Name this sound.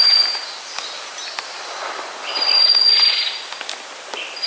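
bird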